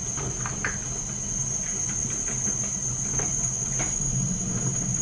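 Compressed air hissing with a steady high whistle through a leak-down tester as air pressure is fed into a cylinder. The whistle starts just after the beginning, with a low hum beneath and a few faint clicks.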